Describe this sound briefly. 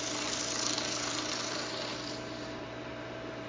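Destroyit 3104 cross-cut shredder running with a steady motor hum as its cutters chew through a single sheet of paper.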